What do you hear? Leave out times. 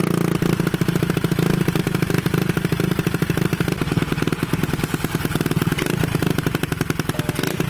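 1982 Honda Monkey Z50J's 49 cc single-cylinder four-stroke engine idling steadily through its newly fitted exhaust, a sound sample of the new exhaust.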